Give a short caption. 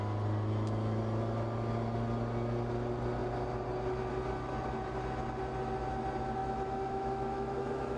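Toyota Corolla GT 1600 rally car's engine heard from inside the cabin, revving hard through the gears at stage speed.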